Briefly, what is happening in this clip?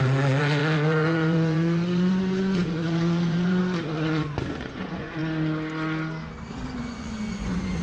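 Rally car engine at full throttle, accelerating hard through the gears. Its pitch climbs and drops sharply at each upshift, several times in a row, as the car passes.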